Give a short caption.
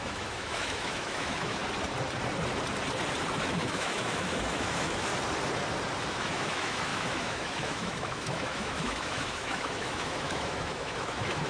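Small waves of lagoon water lapping and splashing against a pontoon, swelling louder in a few surges.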